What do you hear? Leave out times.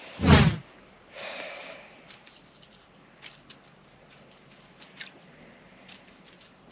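Scattered light clicks and rattles of a fishing rod and reel being worked during a lure retrieve.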